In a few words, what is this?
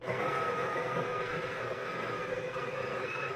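coffee grinder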